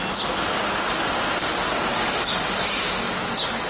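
Steady background hiss of outdoor noise with a few brief, high chirps from house sparrows dust-bathing on bare dirt.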